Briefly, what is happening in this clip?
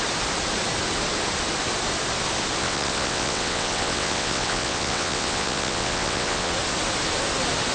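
Steady rush of Iguazu Falls, a huge volume of water pouring over the falls, heard as a dense, unbroken noise from deep lows to high hiss.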